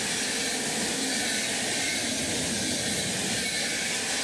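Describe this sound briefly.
Locomotive-hauled PKP Intercity passenger train passing through the station without stopping.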